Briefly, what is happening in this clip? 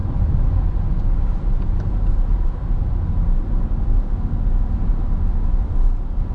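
In-cabin sound of a 2002 BMW 530d (E39) driving: a steady low rumble of its straight-six turbodiesel and the tyres on the road.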